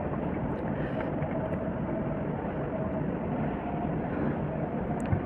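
Fingers mixing and squishing cooked basmati rice with curry on a steel plate, with a few faint clicks, under a steady background hiss that is the loudest thing heard.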